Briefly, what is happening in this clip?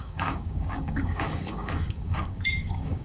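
Close-up crunching and chewing of a bar of clay chalk (chalk mixed with clay), a dense run of small dry crunches with a few louder ones, over a low steady hum.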